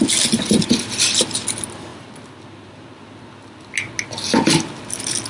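Braided plastic-bag strands crinkling and rustling, with small clicks and taps, as they are pressed around a bowl mould. The handling comes in two spells with a quiet pause of a second or two in the middle.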